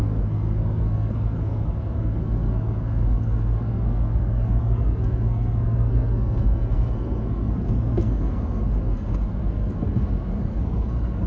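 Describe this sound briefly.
Car cruising at highway speed: a steady low rumble of engine and tyre noise.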